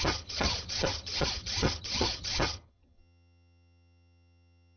Sound effects > Other mechanisms, engines, machines
spider robot designed walk andor inspired 06162025
custom designed sound of imperial construction droid walking with servo motor sounds.
android, droid, automation, bot, robotic, servo, walk, motor, science, multi-legged, step, sci-fi, robot, metal, science-fiction, fiction, small, foot, scifi, ladder, machine, walking, starwars, footstep, bionic, spider, mechanical, designed